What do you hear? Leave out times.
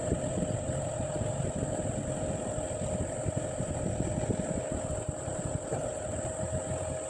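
Metal lathe running steadily with an air breaker hammer piston held in its three-jaw chuck: an even low rumble with a faint steady hum.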